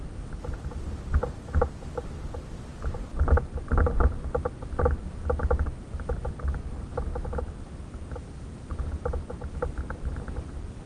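Mountain bike rattling and clattering as it jolts over a rough dirt trail: irregular clicks, some in quick clusters, with the densest clatter about three and a half to five and a half seconds in, over a low rumble from the ride.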